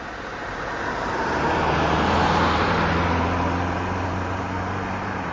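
A motor vehicle passing by: engine hum and road noise swell up, are loudest about two seconds in, then ease off.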